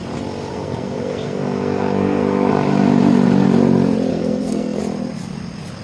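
A motor engine passing by: a steady hum that swells over a few seconds, loudest about three seconds in, then fades away.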